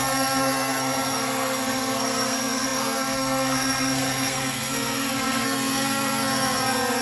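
ZLL SG907 Max quadcopter hovering in place hands-off, its four brushless motors and propellers giving a steady whine made of several even tones.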